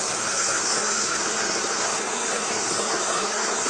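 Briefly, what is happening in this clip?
Steam-and-diesel-hauled passenger train, an LNER A4 Pacific steam locomotive with a Class 37 diesel, running past on the main line.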